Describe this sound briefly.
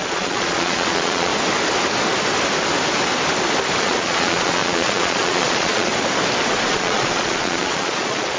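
Steady rush of a flowing stream.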